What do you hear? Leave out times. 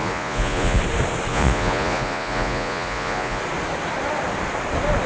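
Waterfall water rushing and splashing over rocks, a steady noise.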